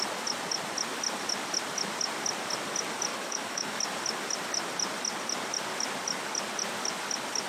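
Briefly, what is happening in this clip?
Small forest stream rushing over rocks, a steady hiss.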